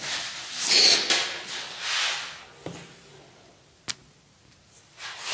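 A person moving about in a small room: a few short rustling swishes, the loudest about a second in, and a couple of faint clicks.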